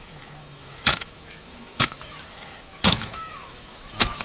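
Hand hoe striking into garden soil, five chopping blows about a second apart.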